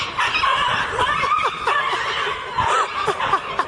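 People laughing in quick, short snickers.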